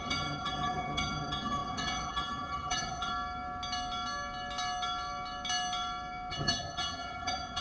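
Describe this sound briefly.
Two church bells cast by G. B. De Poli, swung by hand in the Friulian style, ringing continuously with repeated overlapping strikes whose tones hang on without a break.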